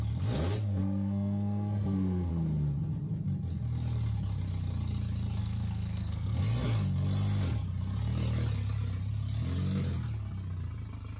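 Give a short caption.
Race-prepped VW Golf four-cylinder with a big aftermarket cam and only a few inches of exhaust, running loud and lumpy as it is driven slowly. It is blipped several times.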